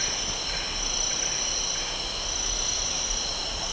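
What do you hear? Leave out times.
Tropical forest insect chorus: several insects shrilling steadily at high pitch.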